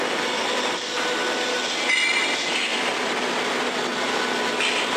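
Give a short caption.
Steady, dense machine noise from screw brick presses running on a factory floor, with a few sharp knocks and metallic clinks.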